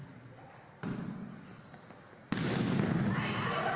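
A volleyball struck by hand twice, about a second in and again louder about two and a half seconds in, each hit echoing around a large gym. Players' voices call out after the second hit.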